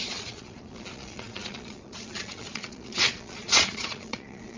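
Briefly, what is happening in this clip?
Magazine page crinkling and rustling as it is handled.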